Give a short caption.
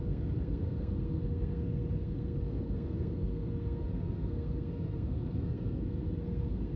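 Airliner cabin noise in flight: jet engines and rushing airflow, loud and steady, with a constant hum on top.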